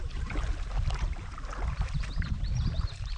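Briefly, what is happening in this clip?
Kayak paddle dipping and dripping.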